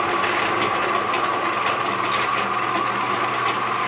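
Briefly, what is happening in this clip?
Drill press motor running while drilling a hole through a round metal plate: a steady mechanical hum with a constant whine.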